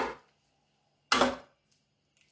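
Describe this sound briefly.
Metal ladle stirring thick dal in a large metal kadhai.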